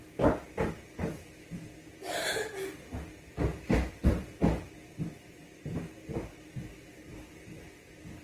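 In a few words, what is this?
knocks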